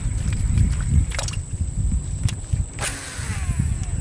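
Wind rumbling on the microphone, with a steady high-pitched drone of crickets or other insects. Over it come a few sharp clicks and a brief rushing noise about three seconds in.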